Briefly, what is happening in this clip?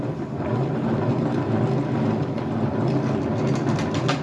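Plastic hand-cranked yarn ball winder being cranked steadily, a continuous whirring as yarn winds onto its spindle.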